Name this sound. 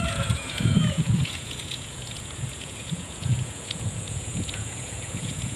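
rooster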